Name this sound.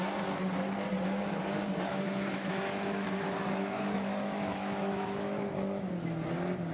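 car engine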